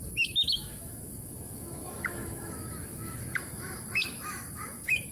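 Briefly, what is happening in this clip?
Oriental magpie-robin (kacer) singing.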